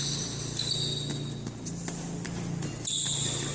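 Badminton doubles rally: sharp cracks of rackets hitting the shuttlecock, several times, with high-pitched squeaks of shoes on the court mats. A steady low hum runs underneath.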